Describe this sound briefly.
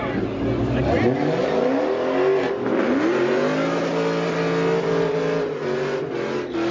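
Dodge Charger's HEMI V8 revving hard over and over during a line-lock burnout, its pitch sweeping up and holding high several times as the rear tyres spin and smoke.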